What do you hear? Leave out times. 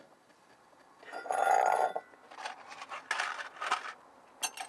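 Clinks and knocks of handling inside a microwave oven as a small circuit board is set down on its glass turntable. The sound comes in separate bursts of clatter.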